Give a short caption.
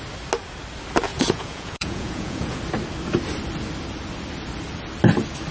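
Scattered handling knocks and taps.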